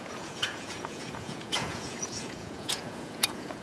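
Scattered light metallic clicks and ticks, about five in all, as wire pigtail ties are twisted to fasten hardware cloth to a steel-wire armature.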